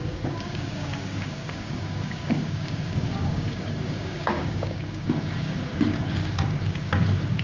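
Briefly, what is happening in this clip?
Chicken pakora frying in hot ghee in a wok with a steady sizzle, broken by sharp metal clinks as a slotted steel spoon scoops the fried pieces out against the pan.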